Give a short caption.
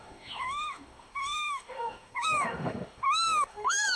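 A cat meowing over and over: about ten short, high, arched meows.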